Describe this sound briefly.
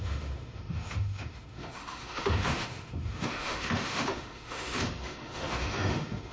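Clear plastic shrink-wrap film being peeled and pulled off mirrored sliding closet doors, crackling and rustling unevenly.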